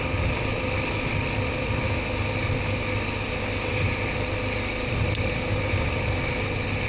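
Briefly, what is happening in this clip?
Motorcycle engine running steadily while riding, heard from a camera mounted on the bike, with a rumble that rises and falls.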